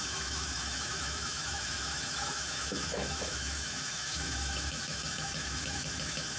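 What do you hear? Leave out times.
Bathroom tap running steadily into the sink.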